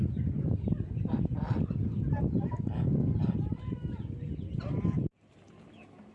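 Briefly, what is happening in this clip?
Several poultry birds calling, a mix of honking calls and clucking.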